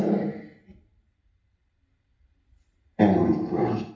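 Spirit box output: two short, rough voice-like bursts of under a second each, the first just after the start and the second about three seconds in, with near silence between. The listener takes them for a spirit saying 'they plan my murder' and 'powders crushed'.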